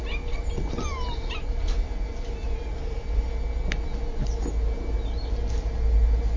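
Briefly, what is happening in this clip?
A young cat meowing.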